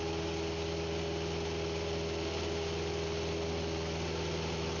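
Cessna 172's piston engine and propeller droning steadily in a climb, a low, even hum with no change in pitch.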